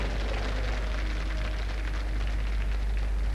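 Studio audience applauding, a steady dense patter of many hands clapping that eases slightly as it goes on.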